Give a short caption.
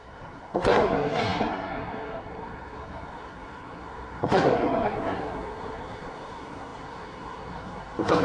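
Distant fireworks bursting.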